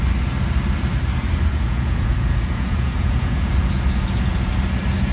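Steady low rumble of the following car that the camera rides in: engine and road noise, with a steady engine hum coming up near the end.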